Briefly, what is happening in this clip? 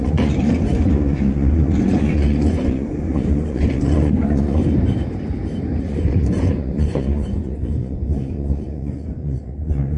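Articulated low-floor electric tram passing close by at low speed.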